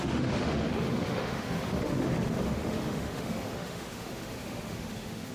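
A sudden clap of thunder that rumbles on and slowly fades, over steady heavy rain.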